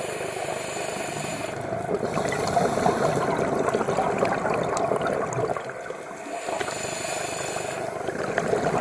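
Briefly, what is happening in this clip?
Scuba diver breathing through a regulator underwater.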